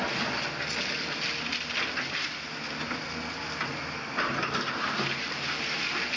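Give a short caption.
Caterpillar 340F hydraulic excavator's Cat C9.3 diesel engine running steadily under load. Its steel bucket scrapes and drops brick and concrete rubble, giving a continual irregular clatter and knocking.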